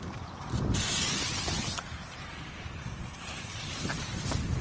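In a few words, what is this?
firecracker fuse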